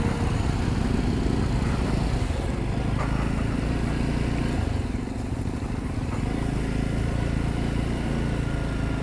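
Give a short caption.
Jawa 42 motorcycle engine running at low speed as the bike is ridden slowly over a rough dirt track.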